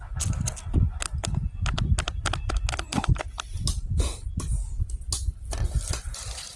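Irregular crackling and clicking of dry leaves and straw being trodden or handled, over a low rumble on the microphone.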